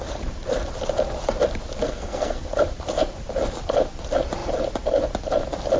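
Bolts being turned by hand with a hex Allen key in a gaming chair's backrest T-bar mount: a steady run of short creaks and clicks, about three a second.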